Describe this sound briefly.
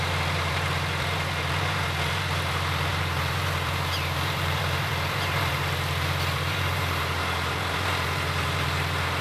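Engine of a barge-mounted excavator pile-driving rig idling, a steady low hum with no hammer blows.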